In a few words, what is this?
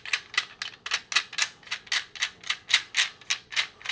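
turntable foot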